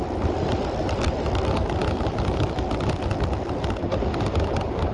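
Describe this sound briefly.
Steady rush of wind and road noise from a moving bicycle, heard loud and close on the rider's camera, with frequent small rattles and clicks.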